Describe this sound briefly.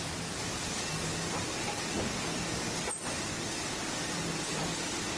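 Wohlenberg 137 paper cutting line running: steady, loud machine noise with a low hum that comes and goes.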